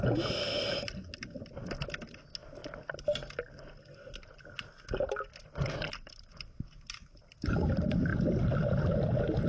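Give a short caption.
Underwater scuba breathing.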